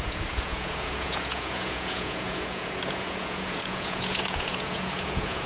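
Light scattered clicks and small rattles from a basset hound puppy nosing and mouthing a small cardboard box on the floor, most in a cluster about four seconds in, over a steady low hum.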